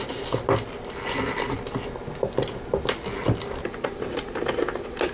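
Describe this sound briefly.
Scattered sharp metallic clicks and knocks.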